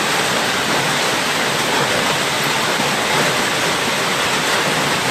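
Steady, even hiss of background noise, with no distinct sound standing out.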